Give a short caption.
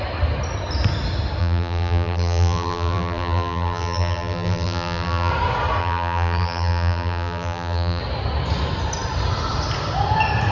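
A basketball being dribbled and bouncing on a hardwood gym floor during play, with sneakers squeaking and players and spectators calling out, echoing around a large gym.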